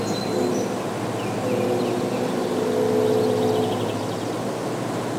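Distant locomotive air horn sounding faintly: a few held chord notes that come and go over a steady rush of train noise.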